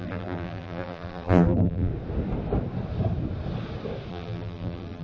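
Thunder from a nearby lightning strike: a low rumble builds, a sharp loud crack comes about one and a half seconds in, and then the thunder rolls on unevenly. It is picked up by a security camera's microphone.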